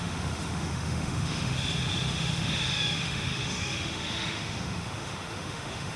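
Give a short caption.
Steady low rumble of a motor vehicle's engine running nearby. Over it come short high chirping calls, a few at a time.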